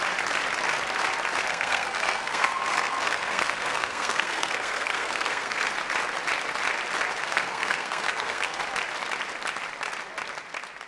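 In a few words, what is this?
audience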